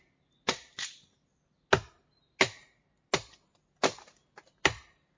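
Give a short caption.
Hammer driving nails into wood.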